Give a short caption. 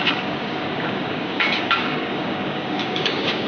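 Steady rush of kitchen ventilation, with about eight scattered light clicks and knocks as a metal tray and small items are handled on a stainless-steel counter.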